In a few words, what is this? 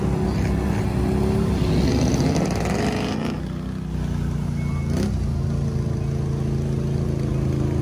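vehicle engine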